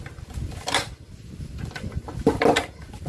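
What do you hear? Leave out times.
Pliers cutting and working insulated electrical wire.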